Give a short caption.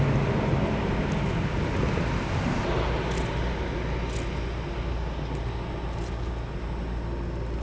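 Steady low rumble and hum of background noise, picked up by a nest webcam's microphone.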